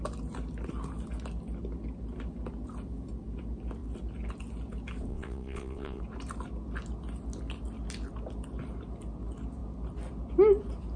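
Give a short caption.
Two people chewing breaded chicken bites coated in dipping sauce, with faint wet mouth clicks throughout.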